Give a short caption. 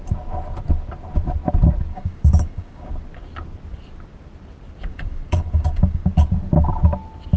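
Hands working old rubber toy wheels and thin metal axle rods off a vintage Tonka cement mixer on a carpeted bench: irregular soft knocks and thumps, with a few sharp small metal clicks.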